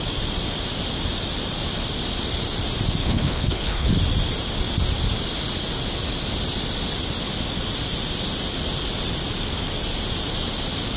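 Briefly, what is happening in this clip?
Steady high-pitched chorus of crickets and other field insects.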